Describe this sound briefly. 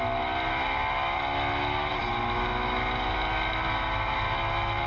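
Ferrari 458 Challenge's naturally aspirated 4.5-litre V8 heard from inside the cabin at full race pace, revs climbing and stepping back with each gear change.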